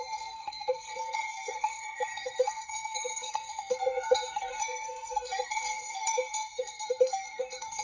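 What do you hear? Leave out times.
Bells on a grazing flock of sheep, clanking and ringing continuously in quick, irregular strikes over a steady ringing tone.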